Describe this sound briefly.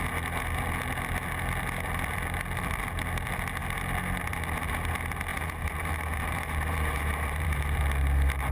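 Quad bike (ATV) engine running under way on a dirt track, its note changing in steps a couple of times.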